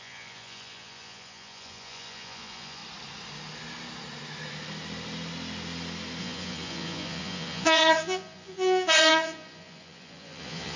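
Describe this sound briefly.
Class 165 Turbo diesel multiple unit approaching, its engines building up.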